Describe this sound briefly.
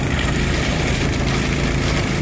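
Engine-driven motor pump running steadily while drilling fluid rushes through the injector mixer's hose into the tank, a continuous mix of engine hum and gushing liquid.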